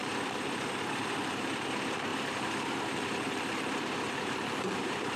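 Fire engine's diesel running steadily, with a brief knock about five seconds in.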